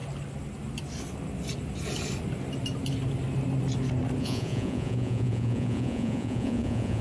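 A vehicle engine hums steadily at one pitch, slowly getting louder. Over it, between about a half and four seconds in, come a few short clicks and slurps as noodles are eaten with chopsticks and a spoon from a bowl.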